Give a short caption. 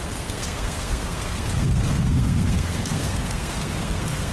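Steady rain falling on surfaces.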